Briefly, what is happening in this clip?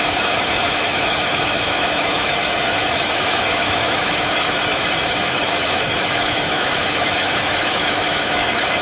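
CNC router spindle running at speed with a steady whine while its small end mill cuts into the workpiece.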